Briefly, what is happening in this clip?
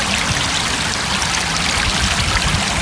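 Small shallow brook running over stones: a faint, steady rush and trickle of water.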